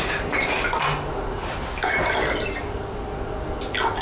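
Liquid poured from a bottle into a glass of ice cubes: a faint trickle with a few small clicks.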